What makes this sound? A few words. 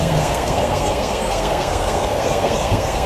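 bird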